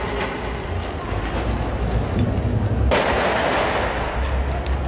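A single loud blast about three seconds in, echoing off the surrounding buildings as it dies away, over crowd noise in a street riot.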